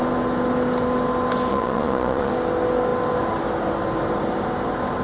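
Steady electrical hum and fan-like drone of running equipment, a few even tones over a constant hiss, with one brief tick about one and a half seconds in.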